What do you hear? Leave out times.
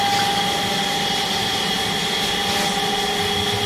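A steady machine hum with a constant high-pitched whine running through it, with only faint handling sounds.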